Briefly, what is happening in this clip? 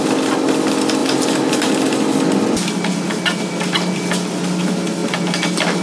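Cloth and gloved hand wiping a finish onto a wooden slab tabletop.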